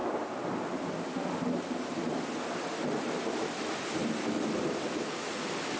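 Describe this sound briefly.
Heavy rain pouring down steadily during a thunderstorm.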